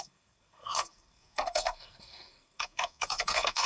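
Typing on a computer keyboard: a few single keystrokes, then a quick run of key presses in the second half as a web address is typed in.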